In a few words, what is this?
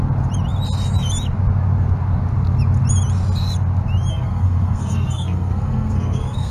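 bird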